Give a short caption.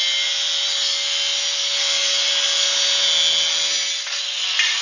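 Makita angle grinder with a thin cut-off wheel cutting through steel angle: the motor holds a steady whine while the grinding hiss of the wheel in the metal swells and eases several times as the cut goes on.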